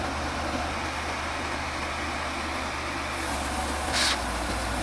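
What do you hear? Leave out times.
Rice combine harvester's engine running steadily, with a continuous low hum.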